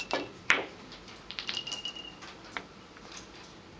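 Hard billiard balls clicking sharply against each other and the table during a keglebillard shot: a quick run of four clicks, then a second cluster of lighter clicks with a short ringing tone about one and a half seconds in, and one last click.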